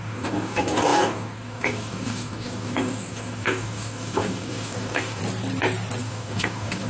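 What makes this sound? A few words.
spatula stirring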